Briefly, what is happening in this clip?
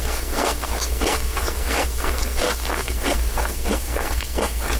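Close-miked chewing of chocolate-coated Tim Tam biscuits.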